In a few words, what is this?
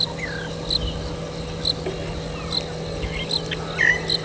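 wildlife chorus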